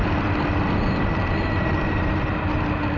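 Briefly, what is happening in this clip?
Motorcycle under way at road speed, heard from a camera mounted on the bike: a steady engine note mixed with wind rush, with a faint high whine throughout.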